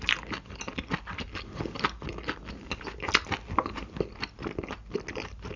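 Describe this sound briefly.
Close-miked chewing of sticky raw beef slices, with many quick, irregular wet mouth clicks.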